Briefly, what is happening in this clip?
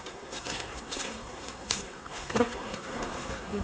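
Honeybees buzzing around their hive in a steady hum. A few times a single bee passes close by with a buzz that bends up and down in pitch.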